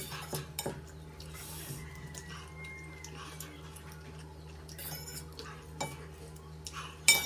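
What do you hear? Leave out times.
A metal fork clinks against a stainless steel bowl as noodles are lifted out. There are a few sharp clinks.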